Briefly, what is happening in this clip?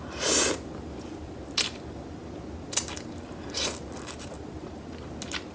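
Ramen noodles being slurped and chewed close to the microphone.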